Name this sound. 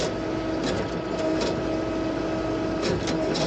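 skid steer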